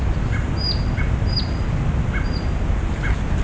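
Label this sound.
bird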